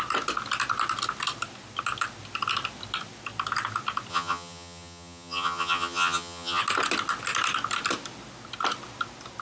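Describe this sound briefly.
Computer keyboard typing in bursts of rapid keystrokes with short pauses between them.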